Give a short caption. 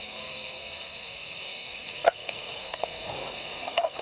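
Cicadas chirring steadily with a fine, even pulse.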